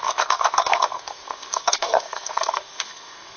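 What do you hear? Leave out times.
Metal parts of an old camp stove clinking, clicking and knocking as they are handled and fitted back together by hand, in irregular sharp taps with a few short pauses.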